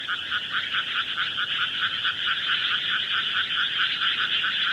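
Frogs calling in a steady chorus, a rapid pulsing trill of about five beats a second.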